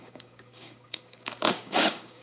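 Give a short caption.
Clear plastic film wrapped around a cardboard box being picked at and torn by hand: scattered scratches and crinkles.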